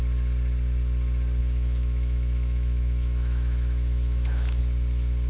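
A few faint computer mouse clicks over a steady low hum.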